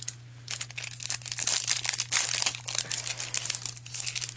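Paper rustling and crinkling as it is handled and shuffled, with many irregular small crackles, over a steady low electrical hum.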